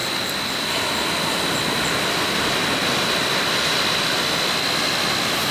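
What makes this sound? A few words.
surf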